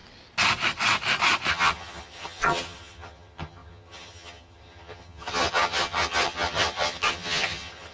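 Hand saw cutting bamboo poles: two bouts of quick back-and-forth strokes, about three or four a second, with a single sharp knock about two and a half seconds in.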